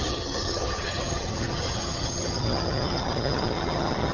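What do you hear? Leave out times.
Steady engine and road rumble from a moving vehicle driving in traffic.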